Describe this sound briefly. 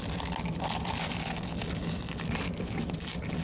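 Chewing a big mouthful of lettuce wrap (ssam) filled with rice and spicy stir-fried pork.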